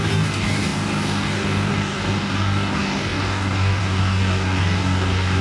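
Farmall tractor engine running at a steady, even pitch under load while the tractor drags a weight-transfer sled down the pulling track.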